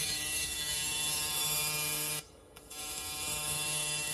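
TIG welding arc buzzing steadily as a mounting tab is welded onto the fuel-cell cage tubing. The arc cuts out about two and a half seconds in and strikes again half a second later.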